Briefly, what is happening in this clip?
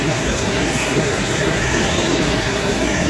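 Steady rumble and whine of a Boeing 787 airliner's engines during pushback, heard across the apron.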